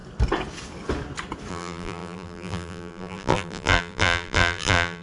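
A fork clicking and scraping against a plate while eating: a couple of light clicks early on, then a quick run of about five sharp clicks near the end.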